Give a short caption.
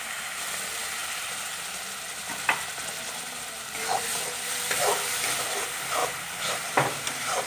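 Spice paste frying and sizzling in oil in a wok while a spatula stirs it, scraping against the pan in many short strokes.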